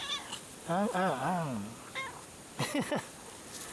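Tortoiseshell cat meowing short nasal "an" calls while being petted: a wavering call about a second in, then two short, falling calls in quick succession near the end.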